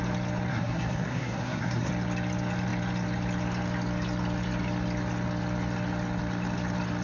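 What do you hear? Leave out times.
Aquarium filter running: a steady trickle of falling water over a constant low hum.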